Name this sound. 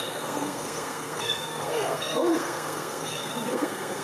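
bird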